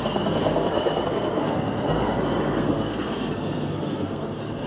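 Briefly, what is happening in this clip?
AH-64 Apache attack helicopter flying past in steep manoeuvres: continuous rotor and twin-turboshaft noise, with a whine that glides up and down in pitch.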